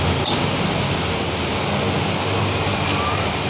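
Steady hiss of an electric fan running, with a single sharp click under half a second in.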